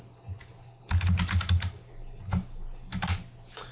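Computer keyboard being typed on: a few short clusters of keystrokes, the busiest about a second in.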